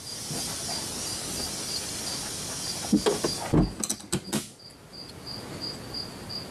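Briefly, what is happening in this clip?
Clicks and knocks of a small aluminium carburetor being handled.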